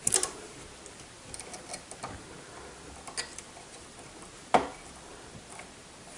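A handful of faint, scattered clicks and ticks from hand-work on the stepper motor mount of a Makerbot Replicator 2 3D printer as the motor is pushed over to tension the X-axis belt. The sharpest click comes about four and a half seconds in.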